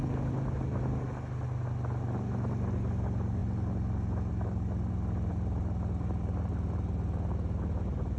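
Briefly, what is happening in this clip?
Motorcycle engine running at road speed with wind noise, a steady low drone.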